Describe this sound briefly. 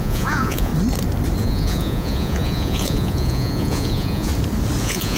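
Stray cats and kittens chewing dry kibble from a bowl: faint, irregular crisp crunches throughout. Birds chirp in the background.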